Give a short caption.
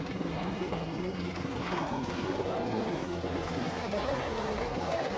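A low-flying aircraft passing overhead.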